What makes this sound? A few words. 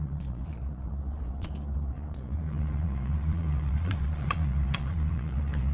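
hand tools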